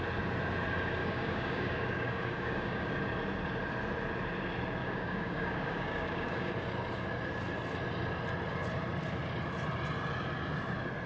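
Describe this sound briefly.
Steady machinery drone from a large container ship passing close by with a harbour tug alongside.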